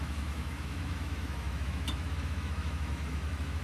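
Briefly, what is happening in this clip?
Diesel engine of a heavy earthmoving machine running steadily, a low drone that barely changes in loudness.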